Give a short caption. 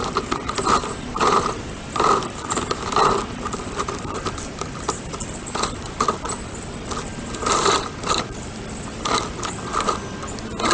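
Fast-forwarded black stork nest-camera audio: a busy jumble of short clicks and rattles, with a high chittering over them throughout, as the stork works the sticks of its nest.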